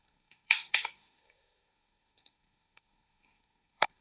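Two sharp clicks about a quarter second apart, a little under a second in, then a few faint ticks: a computer keyboard and mouse being worked.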